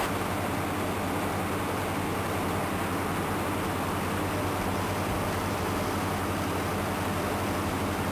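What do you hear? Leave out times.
Rock clattering and tumbling over the steel grizzly bars of a mobile crushing and screening plant's feeder, a dense, continuous rattling din.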